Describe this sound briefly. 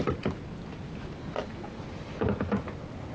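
Light clicks and taps of a comb and toothbrush being handled at a bathroom sink.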